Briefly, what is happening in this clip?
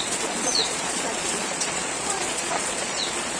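Steady rain falling on wet ground and leaves.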